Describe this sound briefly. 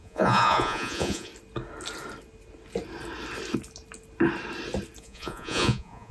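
Wet eating sounds of someone chewing and slurping cheesy spaghetti, in irregular bursts.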